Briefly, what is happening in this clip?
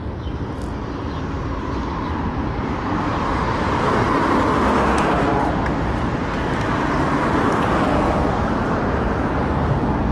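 City street traffic: cars passing one after another.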